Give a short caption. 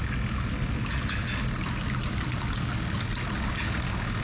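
Hot-spring water pouring and trickling steadily into an open-air bath from its spout, a continuous splashing flow with a low rumble beneath it.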